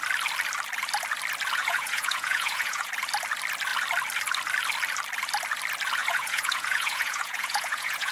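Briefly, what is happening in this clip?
Calm flowing water, a steady, even trickle of running water that does not change in level.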